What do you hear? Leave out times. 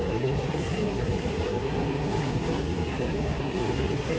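Autorack freight cars rolling past on steel rails: a steady, loud rumble of wheels on track with a faint high wheel squeal and occasional sharp clicks.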